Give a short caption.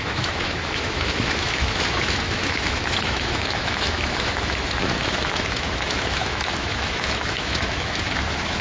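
Rain falling on leaves and surfaces: a steady patter dotted with many small drop ticks.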